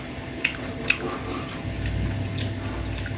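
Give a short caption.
Knife cutting into a firm unripe mango: a handful of sharp, crisp clicks spaced irregularly, over a low steady hum.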